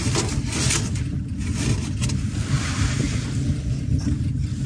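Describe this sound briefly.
Wood fire burning in a small tent stove, a steady low rumble with scattered crackles and pops, along with light clicks of wood being handled.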